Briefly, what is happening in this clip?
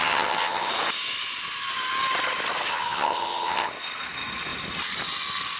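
Zip-line pulley trolley running on the steel cable.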